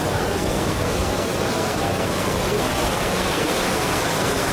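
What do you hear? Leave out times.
Steady wind and surging water with a low, even motor hum underneath.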